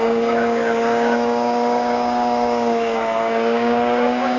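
Suzuki GSX-R sport bike's inline-four engine held at steady high revs during a burnout, its rear tyre spinning on the tarmac.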